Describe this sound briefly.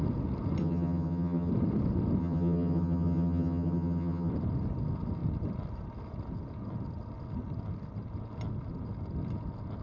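Wind and road rumble picked up by a handlebar-mounted GoPro Hero 2 on a moving road bicycle: a steady low rushing.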